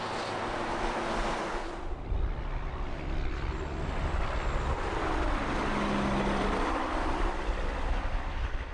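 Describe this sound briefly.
Semi-trucks and cars passing one after another on a highway: diesel engines running and heavy tyre noise on the asphalt, rising as each vehicle nears.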